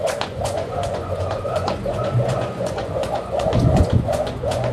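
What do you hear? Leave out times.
Jump rope turning continuously through a set of skips.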